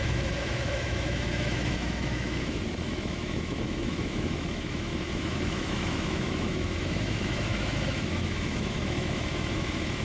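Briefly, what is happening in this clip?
Motorcycle engine running at low speed through slow traffic, with bumps from the tyres riding over the raised lane-divider markers.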